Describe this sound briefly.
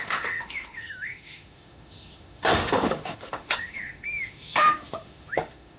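Birds chirping in short, curling calls throughout, with about half a dozen sudden louder sounds in between.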